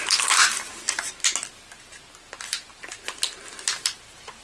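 Small clear plastic lure package being worked open by hand: irregular sharp clicks and crackles, densest and loudest in the first second, then sparse scattered clicks.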